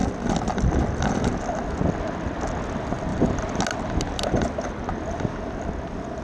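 Bicycle ridden over brick paving: a steady rumble with irregular rattling clicks, wind buffeting the microphone, and one sharp clack about three and a half seconds in.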